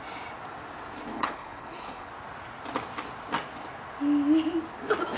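Child's inline skates on a concrete sidewalk: a few scattered clicks and knocks from the skates, a short low-pitched sound about four and a half seconds in, then near the end a burst of loud knocks and scrapes as the skater falls onto the pavement.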